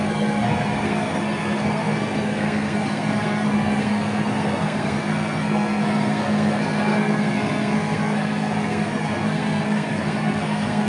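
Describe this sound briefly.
Electric intercity passenger train running at steady speed, heard from on board at its rear: a constant electrical hum over even running noise, with no change in speed or pitch.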